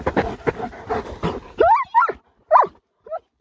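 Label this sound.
dog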